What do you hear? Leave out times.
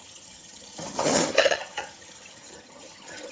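Kitchen tap running into a sink while plates are washed by hand.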